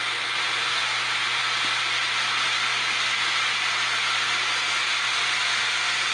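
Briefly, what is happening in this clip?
Steady hiss over a faint low hum, unchanging throughout.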